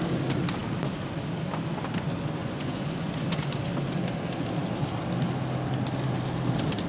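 Steady engine and tyre noise heard inside a moving car's cabin, with scattered light ticks of rain on the car and one sharper click about a second in.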